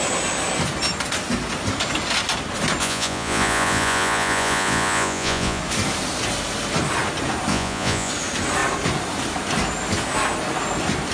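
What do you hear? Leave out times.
Traveling-head hydraulic die-cutting press running.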